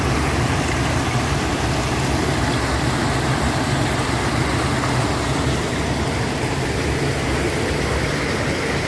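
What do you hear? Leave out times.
Steady rushing outdoor noise with no distinct events, of the kind made by wind on the microphone or water running among rocks.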